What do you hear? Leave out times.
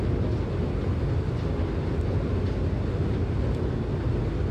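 Steady low rumble of a ferry under way, mixed with wind blowing on the microphone.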